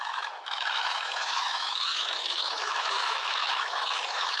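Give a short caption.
A dense barrage of press photographers' camera shutters clicking rapidly, so many that they run together into a crackling rattle.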